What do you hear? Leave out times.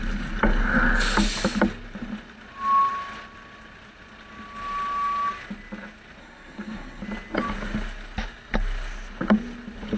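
Traffic and wind noise on a cyclist's camera riding close behind a Volvo double-decker bus.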